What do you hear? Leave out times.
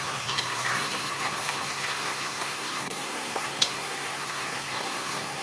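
Shallow stream water trickling steadily over rock.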